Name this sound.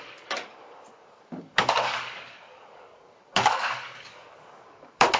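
pistol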